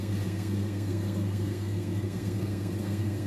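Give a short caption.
Old electric washing machine running, its motor giving a steady low hum that does not change.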